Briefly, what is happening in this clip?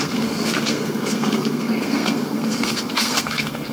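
Footsteps on an asphalt driveway, a faint run of irregular scuffs and clicks, over a steady low hum.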